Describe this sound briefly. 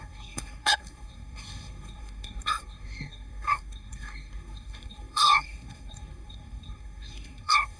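Juvenile Australian magpie calling.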